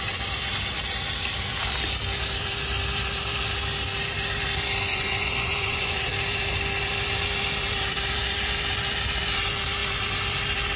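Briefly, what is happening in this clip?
Steady machine hum of a running motor: two constant tones over a low rumble, unchanging throughout.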